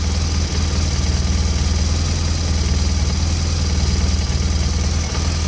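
BMW GS motorcycle's flat-twin engine idling steadily.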